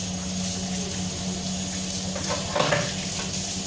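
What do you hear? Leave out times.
Kitchen handling sounds.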